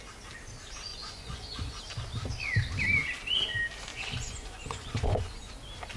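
A small bird chirping and warbling in short rising and falling phrases, with a few low thumps; the loudest thump comes about five seconds in.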